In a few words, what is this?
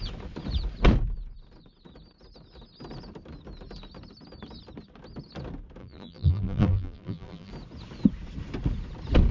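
chicks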